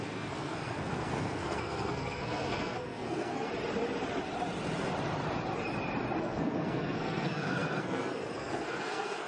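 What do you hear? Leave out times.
Mine Blower wooden roller coaster train running along its wooden track, loud and steady.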